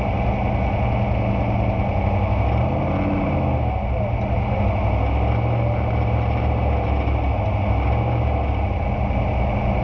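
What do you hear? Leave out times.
900 hp Trophy Truck engine idling steadily, heard from inside the cockpit.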